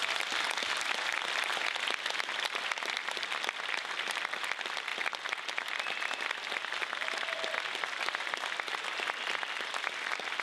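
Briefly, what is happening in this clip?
A large indoor audience applauding steadily.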